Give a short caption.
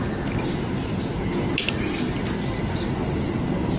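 Birds chirping in the background over a steady ambient hiss.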